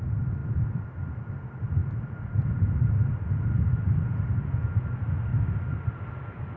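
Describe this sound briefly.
Jet airliner engines: a low rumble with one steady high whine over it.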